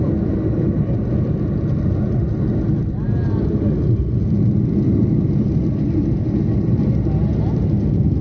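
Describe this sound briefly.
Steady low rumble of a car driving along a highway, heard from inside the cabin.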